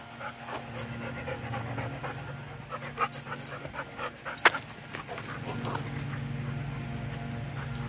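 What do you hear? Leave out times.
Dog panting close by.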